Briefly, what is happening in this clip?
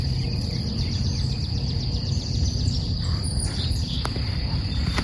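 Insects trilling steadily on one high pitch over faint low outdoor background noise, with a few short high chirps.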